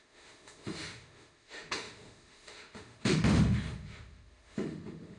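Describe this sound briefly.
A person thrown onto a padded mat.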